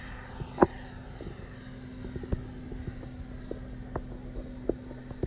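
Electric ducted-fan RC model F/A-18 jet flying overhead after take-off, a steady drone as it climbs away. A few sharp clicks come over it, the loudest about half a second in.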